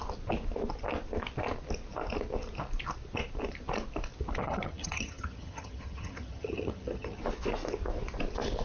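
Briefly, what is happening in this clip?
A person biting and chewing desserts such as cupcakes and cream-filled choux pastries, with many short mouth clicks and bites throughout.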